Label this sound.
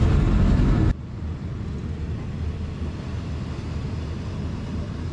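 train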